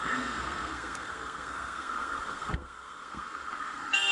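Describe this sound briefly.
KTM Duke 250's single-cylinder engine running under way, with wind rushing over the camera.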